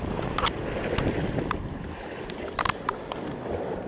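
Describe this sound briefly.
Wind buffeting the microphone over rough sea surf washing against rocks, a steady rumbling noise, with a few sharp clicks scattered through it.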